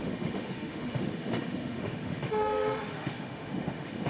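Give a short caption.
Passenger train running with a steady rumble of wheels and carriages, first inside a long railway tunnel.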